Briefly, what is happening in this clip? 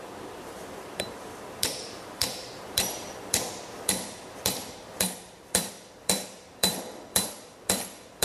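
Hammer blows driving an epoxied wooden wedge into the top of a sledge hammer's handle to lock the head on: a few spaced knocks.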